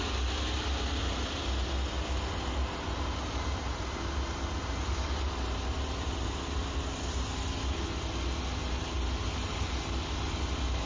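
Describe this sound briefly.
A pressure washer runs steadily, feeding a rotary surface cleaner that sprays across slate roof tiles: a constant engine-and-pump drone with water hiss.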